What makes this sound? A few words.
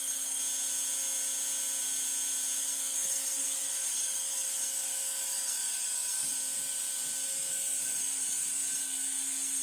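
CNC router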